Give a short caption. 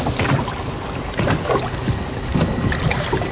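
Water lapping against the hull of a small drifting fishing boat, with light wind on the microphone and scattered knocks and clicks.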